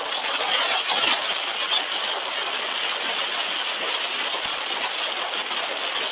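Steady road and wind noise of a vehicle driving along a tarmac road, with scattered small clicks and rattles and a brief louder knock about a second in.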